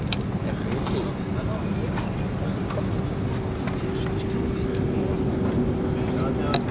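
Cabin noise inside an Airbus A330-200 airliner arriving at the airport: a steady low rumble of engines and airflow with a constant hum, and a few small clicks.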